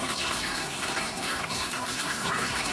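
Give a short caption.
Water in an overflow aquarium running and trickling steadily, a constant splashing with many small droplet sounds, over a faint steady low hum.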